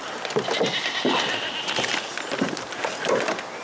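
Irregular knocks and clatters, the loudest about three seconds in.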